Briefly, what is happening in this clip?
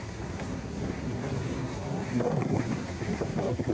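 Wind buffeting the microphone of a camera carried by a moving skier, mixed with the hiss of skis sliding over snow.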